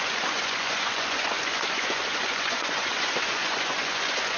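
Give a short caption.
Steady hiss with many small scattered ticks and crackles, even throughout.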